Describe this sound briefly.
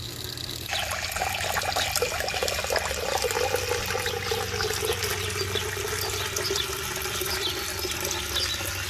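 Water pouring from a plastic pond waterfall spillway and splashing into the pond, fed by a newly started pump that is still working trapped air out of its line.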